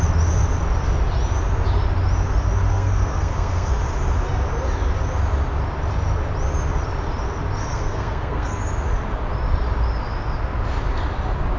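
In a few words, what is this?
tram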